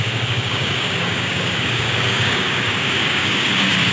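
Steady rushing noise. Near the end a low engine hum joins and the rush grows louder as a car approaches through floodwater.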